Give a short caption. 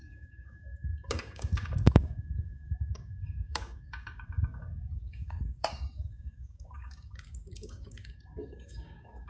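A metal ladle scooping rice porridge from a pot and pouring it into a metal bowl. Scattered clinks and knocks of metal on metal, with wet sloshing.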